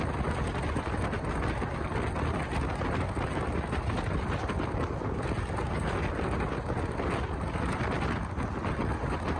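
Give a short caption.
Wind noise on a microphone held out of a moving passenger train's coach window, over the steady rumble of the coach's wheels on the rails.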